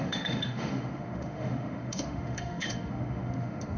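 A metal spoon clicking lightly against glass bowls a few times as soft soaked dumplings are spooned in, over a steady low hum.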